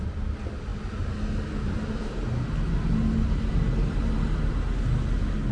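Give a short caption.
Road traffic with a motor vehicle's engine running, growing gradually louder over a low rumble.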